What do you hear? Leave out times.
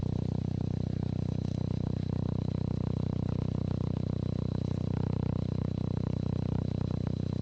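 Pulsed laser welding machine firing on a stainless steel kettle body.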